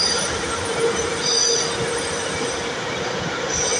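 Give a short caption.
Metro train running, heard from inside the carriage: a steady rumble of wheels on rail with a humming tone.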